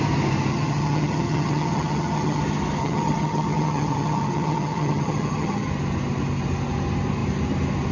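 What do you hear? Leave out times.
Caterpillar D9L bulldozer running, its turbocharged V12 diesel a steady deep drone that gets a little quieter as the dozer pulls away.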